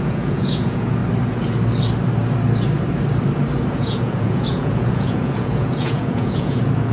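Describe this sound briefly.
Electric blower running steadily as it inflates a bouncy castle.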